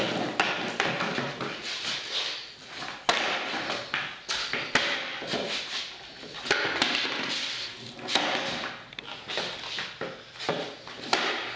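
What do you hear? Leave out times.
Skateboard wheels rolling over a concrete floor, with frequent sharp clacks and thuds as the board's deck and tail hit the concrete during trick attempts.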